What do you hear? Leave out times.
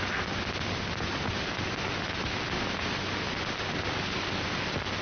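Surface hiss and scattered crackle of a worn 1930s film soundtrack over a steady low hum.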